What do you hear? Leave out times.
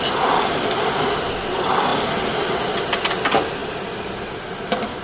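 Air-resistance flywheel fan of a Concept2 rowing machine whirring, swelling with each pull for the last few strokes.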